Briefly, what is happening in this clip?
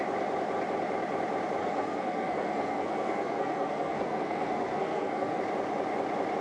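Diesel locomotive engine idling, a steady drone with several constant tones.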